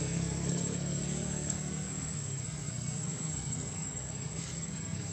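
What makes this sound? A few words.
vehicle engine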